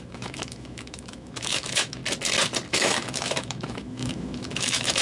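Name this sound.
trading cards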